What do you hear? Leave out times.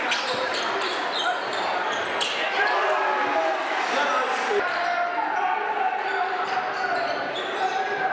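Basketball being dribbled on a hardwood gym floor, with voices of players and spectators echoing in a large gym.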